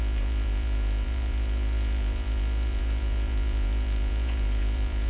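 Steady low electrical mains hum with a buzzy edge, unchanging and with no other sound over it.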